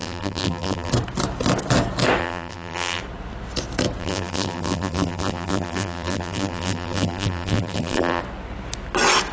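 Chef's knife slicing kernels off a fresh corn cob held on end on a cutting board: a quick run of short, crisp cuts, several a second, with a brief pause about two and a half seconds in and a louder stroke near the end.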